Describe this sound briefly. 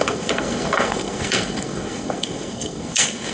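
Scattered clicks and knocks from handling a plastic plug, its wires and a small plastic device.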